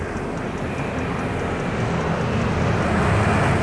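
Street traffic: the engine and tyre noise of a passing road vehicle, a steady rush that grows a little louder over the few seconds.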